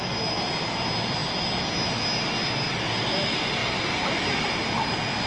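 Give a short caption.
Jet airliner engines running: a loud, steady rushing noise with a thin high tone over it.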